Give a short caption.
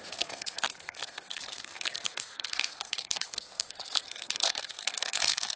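Crinkling and tearing of a trading-card pack's wrapper being opened by hand, in two spells of dense crackling, with cards being handled and laid on a table.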